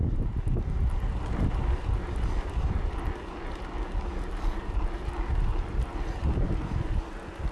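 Electric mountain bike ridden along a paved lane: wind rumbling on the camera microphone over tyre noise, with a steady motor hum.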